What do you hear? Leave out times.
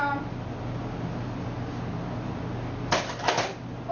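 Nerf blaster firing foam darts.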